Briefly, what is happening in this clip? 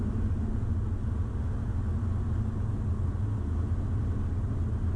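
Truck driving at road speed with a canoe strapped on the roof: a steady low rumble of engine and road noise.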